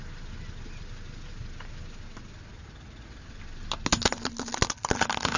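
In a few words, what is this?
glass bulb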